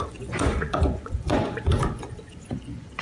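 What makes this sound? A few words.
kitchen faucet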